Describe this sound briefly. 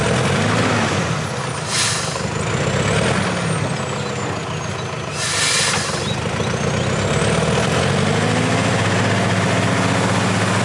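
A small tipper truck's engine running as the truck reverses and manoeuvres across grass.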